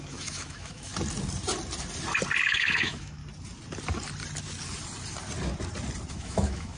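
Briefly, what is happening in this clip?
Long leaves of a clump plant rustling as a hand pushes them aside.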